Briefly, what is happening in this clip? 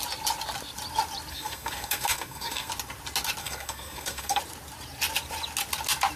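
Thin plastic bottles being handled and worked by hand: irregular light crackles and clicks of the plastic, a few sharper ones a little louder than the rest.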